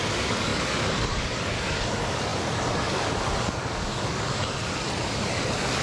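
Water rushing over a small seasonal waterfall that the rains have filled: a loud, steady rush of falling water that dips slightly a little past halfway.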